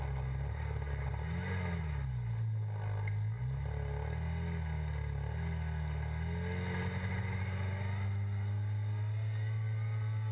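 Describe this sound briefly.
ATV (quad) engine running at speed over a sandy trail, heard from on board, with wind noise across the microphone.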